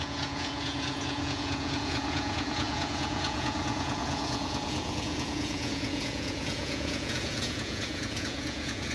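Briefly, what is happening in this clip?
A DLW-built ALCO-design DL560C (WDM-3A) diesel-electric locomotive hauling a passenger train approaches and passes.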